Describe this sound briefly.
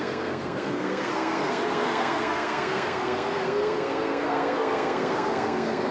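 Several dirt-track stock car engines running hard as the cars circle the oval. It is a loud, steady mix of engine notes that waver up and down as individual cars accelerate and pass.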